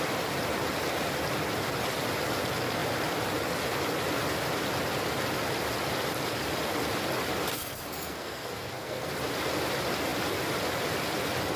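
Catfish deep-frying in hot oil in a wok: a steady, even sizzle that eases slightly about seven seconds in. The fish is dusted with flour, which keeps the oil calm instead of spattering.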